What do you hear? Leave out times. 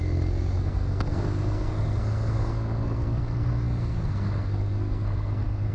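Motorcycle engine running while riding, its pitch shifting with throttle and gear changes, with a steady rush of wind and road noise.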